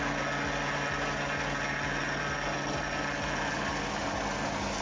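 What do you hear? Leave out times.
Milling machine running, its cutter taking a cut across an aluminium workpiece: a steady machine hum with cutting noise on top, without let-up.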